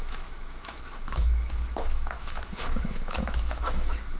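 Hockey trading cards handled on a tabletop: scattered light clicks and taps as cards are sorted and set down on a pile.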